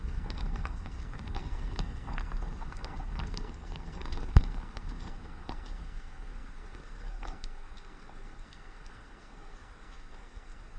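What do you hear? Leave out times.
Underwater ambience heard through a camera housing.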